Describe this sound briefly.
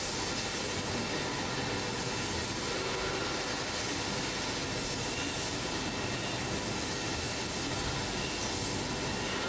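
Automatic bottle labeling machine and its conveyor running: a steady, unbroken mechanical noise with several faint steady hums in it.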